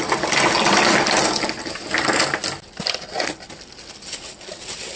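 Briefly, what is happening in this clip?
Handling of a wooden jigsaw puzzle box: scattered clicks and rustling of the wooden box and tissue paper.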